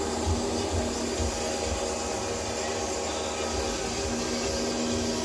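Kole FS4 spindle moulder running with no workpiece: a steady electric-motor whir with a held hum, under a low throb that pulses about twice a second.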